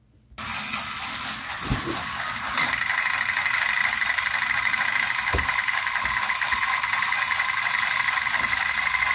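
Battery-powered motorized toy train engine running, a steady whirring gear whine that starts abruptly about half a second in, with a sharp click and a few soft thumps.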